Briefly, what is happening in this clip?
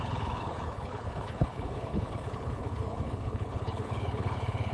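Hero Karizma R's single-cylinder engine running steadily at low revs.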